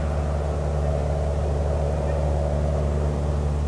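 Cessna 172N Skyhawk's four-cylinder Lycoming engine and two-blade propeller droning steadily as the plane climbs out after takeoff.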